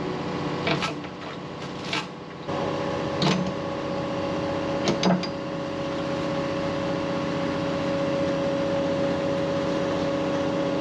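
Excavator running steadily with a constant mechanical hum while it drags a chain of tires out of a culvert pipe, with a few sharp clanks in the first five seconds.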